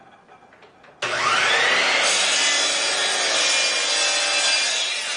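A 12-inch miter saw starts about a second in, its motor spinning up with a rising whine, then runs steadily as the blade cuts through a wood pen blank.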